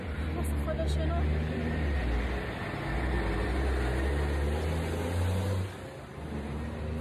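A heavy road vehicle's engine running close by in street traffic: a loud, deep rumble that holds for about six seconds, then falls away as it moves off.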